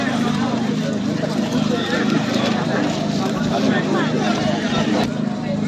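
Background crowd chatter over a steady low hum.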